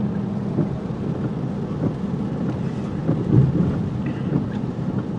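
Rain on a moving car, heard from inside the cabin: a steady rumble of road and engine noise with the patter of rain and a few small knocks.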